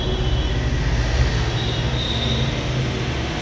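A steady low rumble, easing toward the end, with a faint thin high tone about one and a half seconds in.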